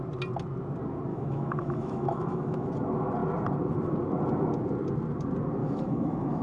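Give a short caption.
A steady low rumble that grows slowly louder, with a few light clicks and knocks of parts being handled as the water pump pickup tube is pushed into place in the engine bay.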